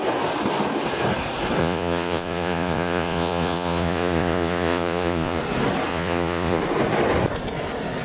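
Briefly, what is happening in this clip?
Water sloshing and splashing in a metal wok as meat is washed by hand, with irregular clicks and knocks.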